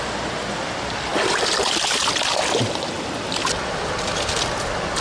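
Small creek running steadily, with a burst of splashing about a second in as a hooked rainbow trout is brought to the bank's edge, followed by a few small clicks and crackles.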